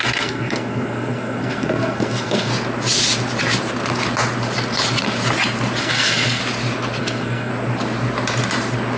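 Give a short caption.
Frosted plastic pocket pages and cards in a ring-binder planner being handled: scattered crinkles, taps and rustles as a card is slid into a pocket, over a faint steady low hum.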